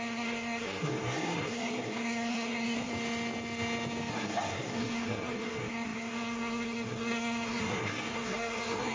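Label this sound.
concrete pump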